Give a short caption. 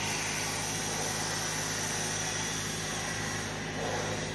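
Ashok Leyland 20 kVA diesel generator set running at a steady speed.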